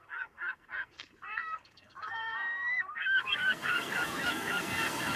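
Birds calling in a rapid series of short calls, several a second. About three seconds in, the wash of small waves breaking on the shore comes in suddenly, and the calls carry on over it.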